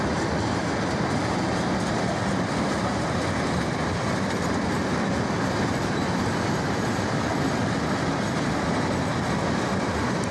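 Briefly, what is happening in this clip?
A freight train of covered sliding-wall wagons rolling past close by: a steady, loud noise of wheels running on the rails and the wagons rattling.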